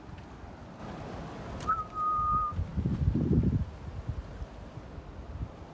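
A single steady whistled note, held just under a second, about two seconds in. It is followed by a short, loud burst of wind buffeting the microphone.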